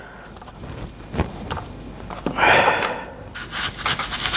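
Small paring knife cutting into a whole red onion, with crisp clicks and crunchy scraping as the blade works around the layers, coming thick and fast near the end. About halfway there is a short rushing sound, the loudest moment.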